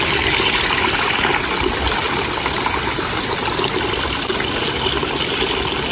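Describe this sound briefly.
Running water of a mountain stream flowing steadily.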